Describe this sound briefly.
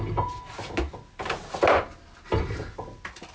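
Knocks and rustles of a book and its boards being handled and set into a nipping press.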